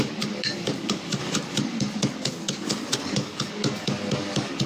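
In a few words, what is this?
mortar and pestle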